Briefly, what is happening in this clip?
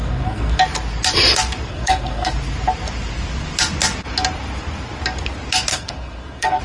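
Hand torque wrench clicking as camshaft cap bolts are brought to about 20 ft-lb. There are sharp metallic clicks, several in quick pairs, with fainter ratchet ticks between them.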